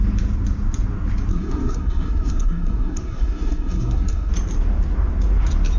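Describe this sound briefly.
Light metallic clicks and clinks of hand tools and small steel parts at the front of a Ford crossflow engine block as the camshaft thrust plate is taken off.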